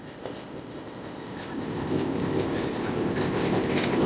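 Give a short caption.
Passenger coaches rolling past close by, their steel wheels rumbling and clicking over the rail joints.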